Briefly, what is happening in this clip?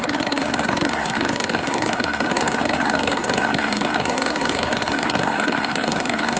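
Homelite XL two-stroke chainsaw engine running without its bar and chain on a test run after a carburetor rebuild.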